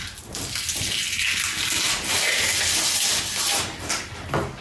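Gloved hands tearing the silver skin off a raw beef rib: a faint, uneven peeling and rustling that builds about half a second in, is strongest in the middle, and dies away near the end.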